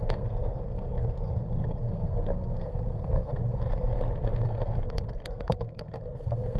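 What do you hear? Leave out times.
Wind buffeting an action-camera microphone over a steady rumble of tyres rolling fast down a rocky dirt trail.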